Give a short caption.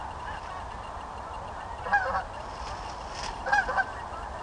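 A flock of wild geese honking as they pass over, a continuous chorus of many overlapping calls.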